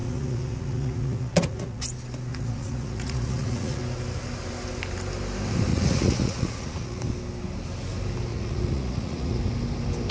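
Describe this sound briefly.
A car.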